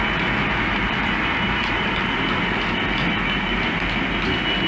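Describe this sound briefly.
OO gauge model freight wagons rolling along the track: a steady rumble of wheels on rail with scattered light clicks as the wheels cross rail joints.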